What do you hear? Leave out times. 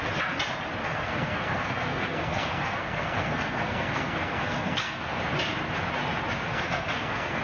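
Many antique flywheel stationary gas engines running together.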